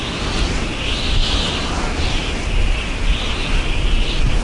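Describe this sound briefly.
Wind gusting across the microphone as an uneven low rumble, with steady high-pitched chirping that swells and fades in the background.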